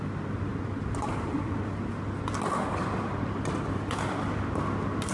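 Badminton rackets striking a shuttlecock during a doubles rally: about eight sharp hits, loudest about two and a half seconds in.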